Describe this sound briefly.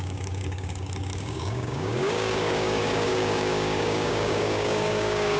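Drag race car's engine revving hard during a burnout, the rear tyres spinning in smoke.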